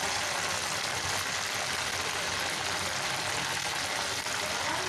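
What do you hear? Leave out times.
Hot cooking oil in a pan sizzling and bubbling steadily after deep-frying, with faint crackles.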